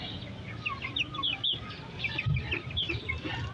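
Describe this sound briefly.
Chickens clucking faintly, with many short high chirps scattered throughout and no clear crow.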